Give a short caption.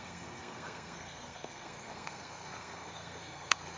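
Forest insects calling.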